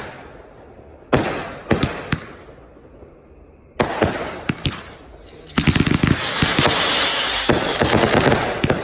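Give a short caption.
Consumer aerial fireworks going off.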